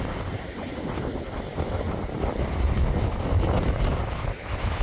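Strong wind buffeting the microphone in uneven gusts, over stormy sea surf breaking on a pebble beach.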